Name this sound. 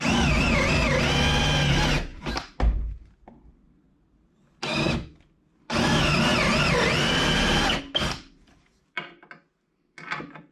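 band saw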